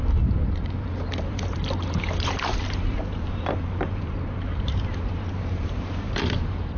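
Small water splashes and handling knocks around a plastic kayak over a steady low rumble, with the loudest splash or knock about six seconds in.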